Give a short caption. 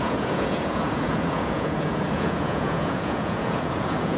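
Freight train cars of a CN manifest rolling past, a steady loud run of wheels on rail with a quick clickety-clack of wheels over rail joints.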